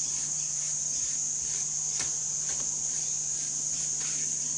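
Soft swishing strokes of a cotton shellac rubber pad being rubbed back and forth over a veneered wood panel, French polishing, with one slightly louder stroke about two seconds in. A steady high-pitched whine and a low hum run underneath.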